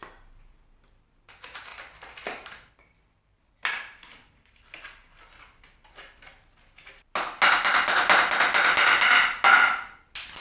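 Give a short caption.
A small hammer tapping on an old wooden cabinet frame in bouts of rapid, ringing strokes. Between the bouts are quieter knocks and clicks from the wood being handled.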